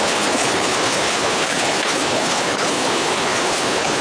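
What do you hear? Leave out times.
Steady rushing of a river or stream, with a few faint clicks, about three in all.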